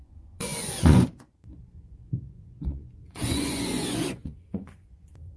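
Ryobi One+ cordless drill driving screws into a metal concealed cabinet hinge in two short runs of under a second each. A loud thump comes near the end of the first run, and small clicks fall between the runs.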